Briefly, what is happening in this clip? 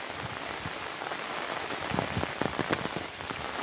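Steady rain falling on dense foliage.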